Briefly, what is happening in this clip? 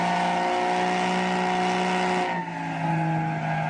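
Pickup truck engines held at high revs while the trucks spin their tyres.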